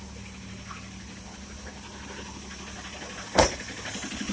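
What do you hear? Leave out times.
MARTA New Flyer D40LF diesel bus: a loud air hiss from its pneumatic system.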